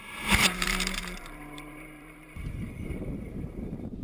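Rally car passing a ground-level microphone at speed on a gravel stage: the engine note swells to a loud peak about half a second in, then drops in pitch as the car goes away. Just past halfway the sound cuts abruptly to a steadier noisy rumble with a more distant engine.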